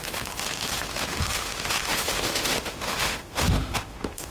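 Clear plastic bag crinkling and crackling as bundles of embroidery thread are handled and slid back into it, with a louder rustle a little past three and a half seconds.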